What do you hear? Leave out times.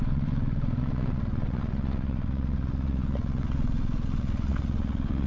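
Motorcycle engine running steadily at low speed, heard from on the bike, with scattered small clicks from the tyres rolling over gravel.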